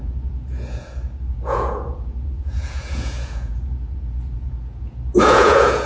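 A man breathing hard while posing: a few short breaths, then a loud, forceful exhale about five seconds in as he tenses his abs and thighs into a hands-behind-head pose.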